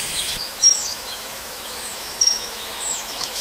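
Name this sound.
songbird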